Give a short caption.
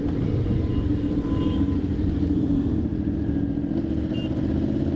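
Kawasaki ER-6n's parallel-twin engine running at steady, fairly low revs in city traffic, heard from on the bike over a low rumble of wind and road noise.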